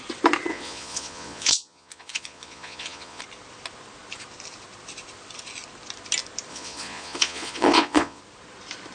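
Small clicks and scrapes of a metal tool on the coil spring and plastic body of a single-AAA battery holder as the spring is stretched so the cell will reach its contact. A sharp pair of knocks comes about eight seconds in.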